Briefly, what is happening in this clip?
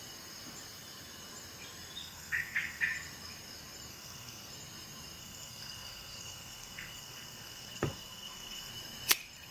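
Leatherman Surge corkscrew working a wine cork out of a glass bottle: sharp metal clicks and knocks of the tool against the bottle.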